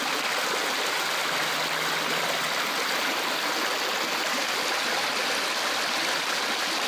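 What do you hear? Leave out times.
Shallow river running fast over rocks and stones, swollen by heavy rain: a steady, even rush of water.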